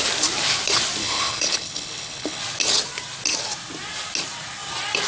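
Metal spatula scraping and clinking against a metal kadai as spice paste with green chilies is stirred and fried, in irregular sharp strokes. A light sizzle from the frying paste runs underneath and drops about one and a half seconds in.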